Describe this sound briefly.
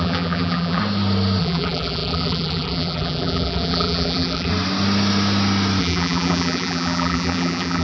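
Hitachi hydraulic excavator's diesel engine running steadily under load while its grapple lifts logs, the engine note sagging and recovering several times as the hydraulics strain: a machine that is struggling to lift the timber.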